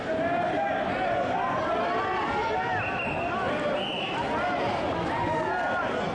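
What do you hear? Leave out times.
Loud, steady din of many overlapping voices and shouts from the crowd in a gymnasium.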